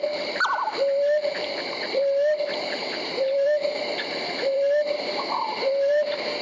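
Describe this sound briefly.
Night-time forest soundscape of owls calling.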